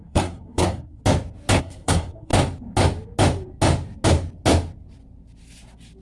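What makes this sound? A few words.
hammer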